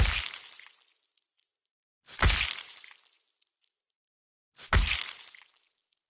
The effect of a crushing hit to the head.
I ask you, if possible, to help this wonderful site (not me) stay afloat and develop further.